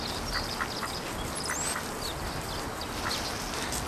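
Mallard ducks quacking faintly: a few short, spaced-out calls over a steady outdoor hiss, with a brief high chirp a little under two seconds in.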